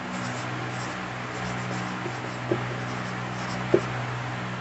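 Marker pen writing on a whiteboard, faint strokes over a steady low hum, with two sharp taps of the pen tip on the board, one just under two and a half seconds in and one about three and a half seconds in.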